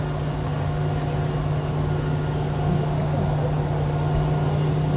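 Steady low hum of the boat's motor running while the boat fishes, one constant low tone with fainter overtones above it.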